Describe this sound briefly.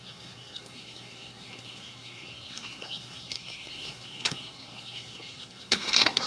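A large flock of ducklings peeping continuously, many high chirps overlapping.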